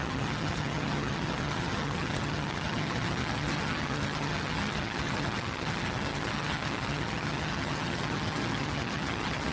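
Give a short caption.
Steady rain falling, an even hiss with a low rumble beneath it.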